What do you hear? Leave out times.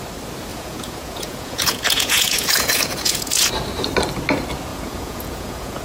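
Foil wrapper of a Hershey's Kiss crinkling and crackling as it is peeled open between the fingers, in two runs of sharp crackles with a short pause between them.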